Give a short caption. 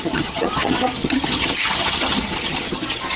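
Domestic hens clucking.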